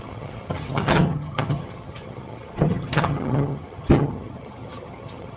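A built-in wardrobe's double doors being pulled open: a run of knocks and clatter about half a second in, then more clatter and a sharp knock between about two and a half and four seconds in.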